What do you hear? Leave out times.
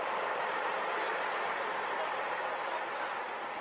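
Engine of the vintage North Western double-decker bus number 224 running as the bus pulls slowly past and away, its sound fading steadily as it draws off.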